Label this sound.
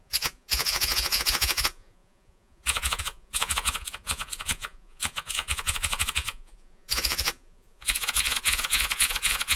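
mechanical keyboard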